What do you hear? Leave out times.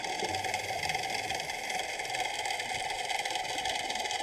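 Underwater sound picked up through a diving camera's housing: a steady, muffled mechanical drone like a distant motor.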